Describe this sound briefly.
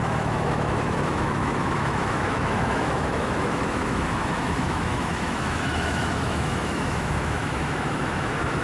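Steady roar of a Boeing 747 freighter's jet engines at takeoff power, heard from a distance during its takeoff roll and lift-off, mixed with the noise of cars passing on a road close by.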